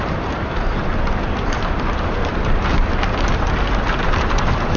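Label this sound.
wind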